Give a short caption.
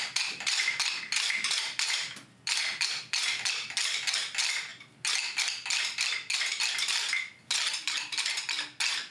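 A class of children tapping rhythm sticks in repeated rhythm patterns.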